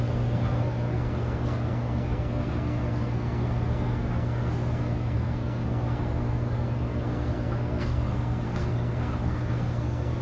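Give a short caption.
Steady low rumble of a Norfolk Southern autorack freight train rolling away, easing slightly as it recedes.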